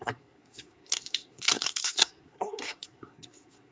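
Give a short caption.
Foil wrapper of a hockey-card pack crinkling and tearing as it is handled and ripped open, in irregular spells of crackling with short pauses between.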